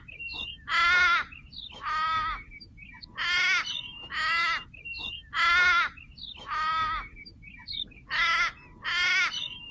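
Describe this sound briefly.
Crow cawing.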